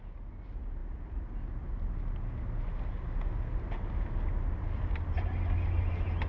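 Large self-built 1:8 hydraulic RC John Deere 9560R tractor model running as its dozer blade pushes into a pile of sand: a steady low mechanical hum that grows stronger about four and a half seconds in, with a few sharp clicks.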